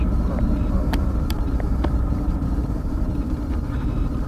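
Car driving on the road heard from inside the cabin through a dashcam: a steady low rumble of engine and tyre noise, with a few faint clicks.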